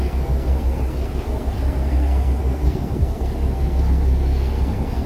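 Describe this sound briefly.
Steady low rumble of a cargo ship under way, heard from its open side deck, with wind buffeting the microphone.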